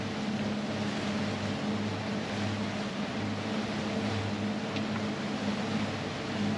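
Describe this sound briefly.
Twin 250 hp outboard motors running steadily while trolling, a constant hum over the rush of the boat's wake.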